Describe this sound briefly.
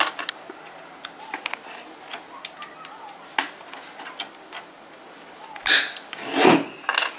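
Galvanized steel wire being bent and cut with small pliers and side cutters to form hog rings.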